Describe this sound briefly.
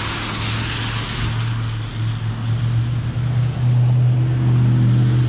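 Road traffic on a wet, slushy street.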